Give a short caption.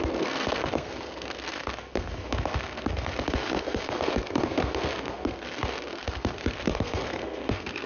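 Aerial fireworks going off in rapid succession.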